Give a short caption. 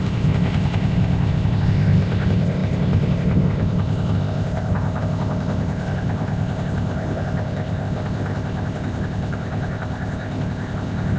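Harley-Davidson 103 cubic-inch V-twin motorcycle engine idling steadily in a trike chassis, an even low-pitched running sound with no revving.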